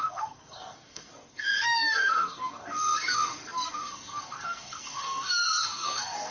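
Australian magpies calling with fluty, warbling notes that slide in pitch, in bursts near the start, about one and a half seconds in and again about five and a half seconds in.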